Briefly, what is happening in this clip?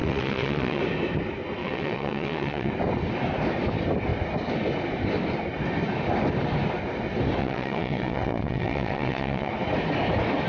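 Express train coaches rushing past close alongside a train window, with loud steady rushing and a rapid clatter of wheels over rail joints.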